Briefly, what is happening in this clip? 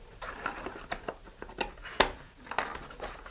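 Hands fitting a booster pod tube against a model rocket's painted body.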